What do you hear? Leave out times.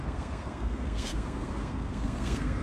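Steady rush of a swollen, fast-flowing river, with wind buffeting the microphone as a low rumble. Short clicks and rustles are scattered throughout.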